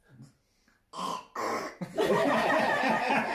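A family laughing together, a toddler's giggles among the adults' laughter, breaking out about one and a half seconds in after two short noisy sounds.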